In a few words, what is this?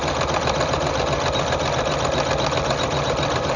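embroidery machine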